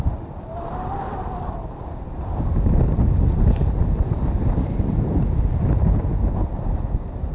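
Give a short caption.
Wind buffeting the microphone of a camera in flight under a paraglider.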